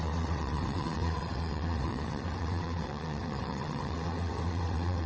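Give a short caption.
Sonalika tractor with a mounted combine harvester working through standing crop: the tractor engine and harvesting machinery run as one steady drone with a strong low hum.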